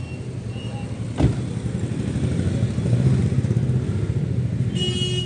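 A car door slams shut about one and a half seconds in, over a steady low rumble of vehicles running nearby. Near the end a short high-pitched buzz is heard.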